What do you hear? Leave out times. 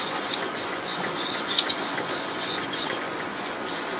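Steel kitchen-knife blade stroked back and forth on a wet natural whetstone: a continuous gritty scraping made of many quick strokes.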